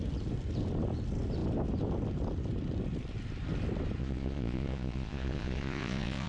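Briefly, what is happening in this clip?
Wind buffeting the microphone of a camera carried on a moving road bicycle.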